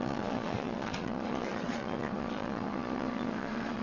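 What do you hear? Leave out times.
Y81-3150 hydraulic scrap metal baler running: a steady machine hum with several held tones that come and go, and occasional sharp metal knocks.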